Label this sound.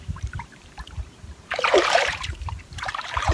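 water splashing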